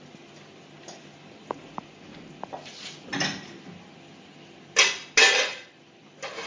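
Serving spoon clinking and scraping against cookware as cooked oats are dished out: a few light clinks, then louder scrapes near the end.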